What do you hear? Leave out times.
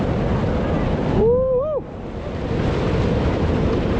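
Whitewater rapids rushing and churning around a slalom kayak, with wind buffeting the action camera's microphone.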